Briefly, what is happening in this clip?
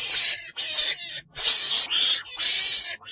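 Recorded call of a chồn đèn weasel, played as a hunting lure.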